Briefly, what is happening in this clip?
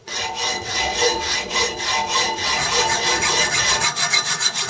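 Hand hacksaw cutting through a cast aluminium casting clamped in a vise, with fast back-and-forth rasping strokes and a ringing blade.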